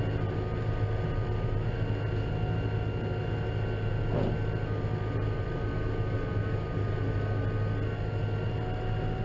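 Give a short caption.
Tractor engine running steadily under way with a front snow plough.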